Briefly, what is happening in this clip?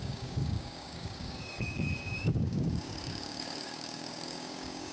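Motorcycle engine running on the move.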